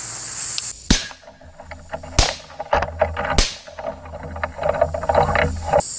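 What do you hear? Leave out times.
A 10.5-inch AR-15 pistol in .223, fitted with a Griffin Armament Recce 7 suppressor, fired in irregular strings of single shots and quick doubles, about twenty shots in all. Some hits ring off hanging steel plates.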